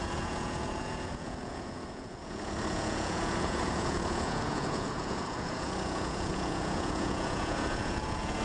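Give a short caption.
Onboard sound of a Honda Cadet kart's single-cylinder four-stroke engine at racing speed.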